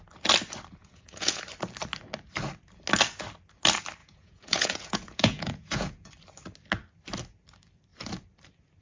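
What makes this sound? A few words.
slime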